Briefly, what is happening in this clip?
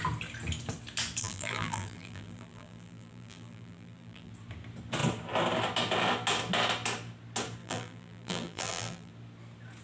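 Water splashing and small plastic parts clattering in a stainless steel sink as a baby bottle and its parts are washed by hand.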